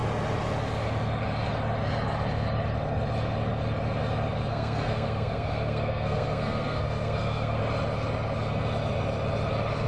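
John Deere 8R tractor's six-cylinder diesel engine running steadily under load while pulling a tillage implement through the ground: a continuous, even drone.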